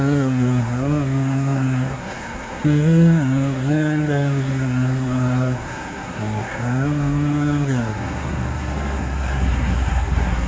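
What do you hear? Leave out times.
A person humming a slow tune in a low voice: three long, held phrases with short pauses between them.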